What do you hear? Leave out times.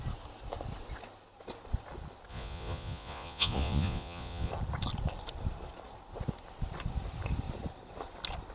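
Close-up chewing and mouth sounds of a man eating boiled pork and rice, with many small wet clicks and soft low thumps.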